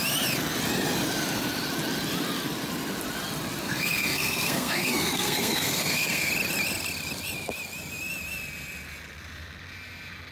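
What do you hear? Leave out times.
Thunder Tiger eMTA electric RC monster truck driving over gravel: a high motor whine rises and falls with the throttle over a rough noisy rush.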